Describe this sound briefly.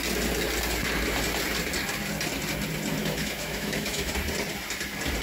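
Bachmann Peter Sam model locomotive running along its track, pulling its wagons: a steady hum from the small electric motor, with scattered light clicks from the wheels over the rail joints.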